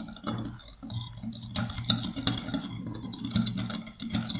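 Metal spoon stirring a liquid mix of red wine, oil and sugar in a glass bowl, with quick, irregular clinks and scrapes of the spoon against the glass.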